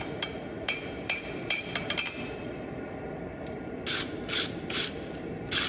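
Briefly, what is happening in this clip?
Hand hammer striking steel on an anvil while forging split calipers: many light, irregular blows.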